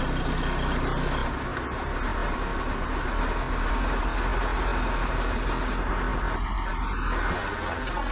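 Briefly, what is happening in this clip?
Engine idling and traffic noise picked up by a dashcam microphone inside a stopped car: a steady low hum under an even rush of noise.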